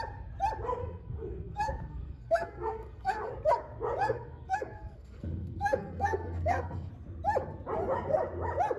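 Dog barking repeatedly in short, sharp barks, about one or two a second, coming close together near the end.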